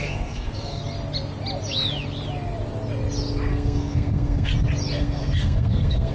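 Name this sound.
bird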